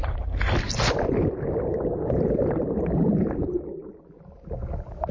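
Wind rushing over a pole-mounted action camera as the jumper falls, then a splash about half a second in as he hits the water. Muffled underwater rumbling and bubbling follow for a few seconds.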